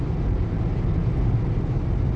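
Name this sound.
car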